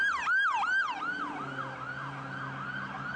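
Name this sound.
siren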